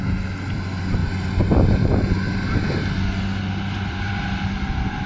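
Rice combine harvester's engine running at a steady pitch, an even low hum. A louder rustling stretch comes about one and a half seconds in.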